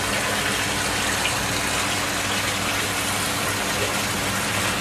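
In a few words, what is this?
water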